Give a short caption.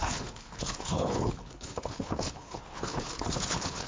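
Cardboard boxes, plastic sheeting and fabric items rustling, crinkling and scraping as they are rummaged through by hand, with irregular knocks as things are shifted.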